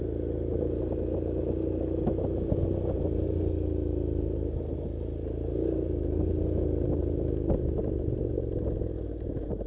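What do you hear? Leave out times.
Honda NC700 parallel-twin engine running while the motorcycle rides over a gravel dirt track. The engine note rises and falls with the throttle, with scattered clatter and knocks from stones and the bike's suspension.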